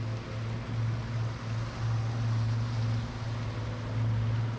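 A boat motor running steadily, a low hum that swells and dips, over a rushing wash of water and wind.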